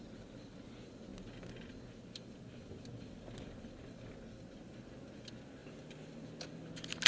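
Steady engine and road rumble inside a moving car's cabin, with a few faint ticks. Near the end comes a quick cluster of loud, sharp knocks.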